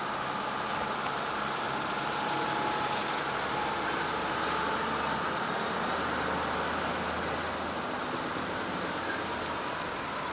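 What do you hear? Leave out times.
Diesel bus engines running as buses move through a bus station, over a steady traffic background.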